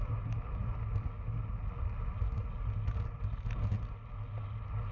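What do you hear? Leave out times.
Wind rushing over a handlebar-mounted action camera on a road bike ridden at about 25 to 30 mph, with tyre and road noise underneath. Occasional sharp clicks and knocks stand out.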